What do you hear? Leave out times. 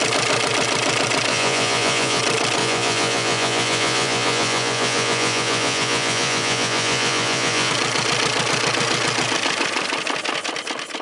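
Cutaway Ford Model A four-cylinder flathead engine running steadily with an even, rapid firing beat.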